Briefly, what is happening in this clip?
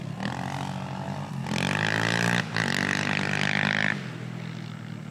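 Beagles baying on a rabbit track, mixed with an engine whose pitch rises and falls.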